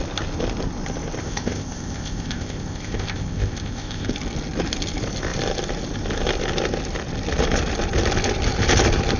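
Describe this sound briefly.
Wind rushing over the microphone of a moving road bike, with the rolling noise of its tyres.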